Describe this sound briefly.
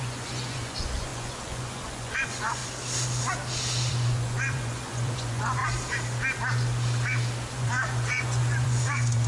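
Geese honking repeatedly, short calls singly and in quick runs, over a steady low hum.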